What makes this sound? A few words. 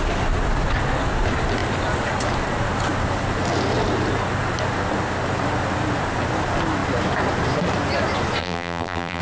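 truck engine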